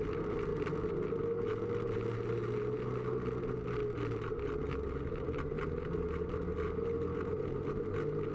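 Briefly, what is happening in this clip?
Snowmobile engine running steadily while riding, its pitch slowly rising and falling several times.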